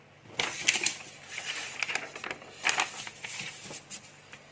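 Paper rustling as a notebook page is turned over and smoothed flat by hand: several short, faint rustles and crackles.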